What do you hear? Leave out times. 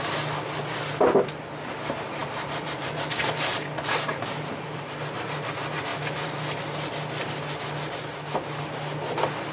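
Hand scrubbing on the wooden surface of a solid mahogany desk: a steady rubbing, broken by a few sharp knocks.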